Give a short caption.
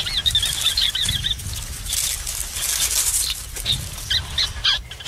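Birds chirping over a low wind rumble.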